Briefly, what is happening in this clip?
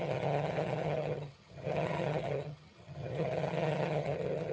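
Singer electric sewing machine stitching a seam in short runs. Its motor whine rises and falls with speed, and it stops briefly several times before starting again.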